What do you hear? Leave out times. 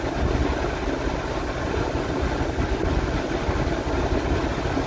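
Steady running noise inside the cab of an idling GMT-800 GM pickup: the engine idling under the HVAC blower fan pushing air-conditioned air out of the dash vents.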